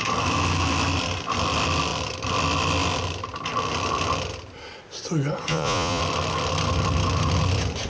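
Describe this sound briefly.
A Marquette distributor tester spinning a Hudson Jet distributor on its stand, a steady mechanical whine and whirr.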